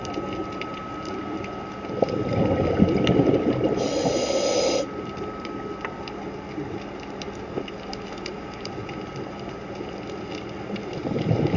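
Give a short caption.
Scuba diver breathing through a regulator underwater.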